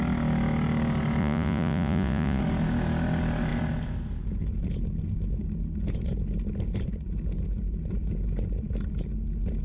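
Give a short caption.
ATV engine running steadily as the quad rides over a rough, muddy trail, with knocks and rattles from the bumps.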